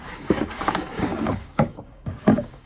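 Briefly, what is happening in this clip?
Stiff paper and cardboard being handled: a paper shopping bag is lifted out of a cardboard shipping box and set down, with rustling, scraping and a series of light knocks.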